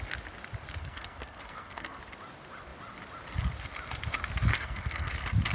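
Crinkling and rustling of a coffee brew-bag packet as it is handled and opened, in many small sharp crackles that grow denser in the second half, with low rumbling thumps from about midway.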